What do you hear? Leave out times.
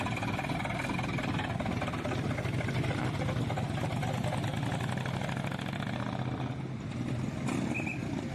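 The engine of a pre-war vehicle running steadily and loud close by.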